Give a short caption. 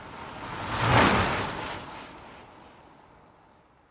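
Bicycle passing by.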